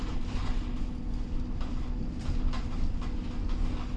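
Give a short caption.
Alexander Dennis Enviro400 double-decker bus on a Dennis Trident chassis under way, heard inside on the upper deck: a steady diesel engine drone with road rumble and frequent rattles and knocks from the bodywork and fittings.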